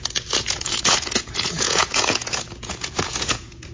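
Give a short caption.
Shiny foil wrapper of a Prizm trading-card pack being torn open and crinkled by hand.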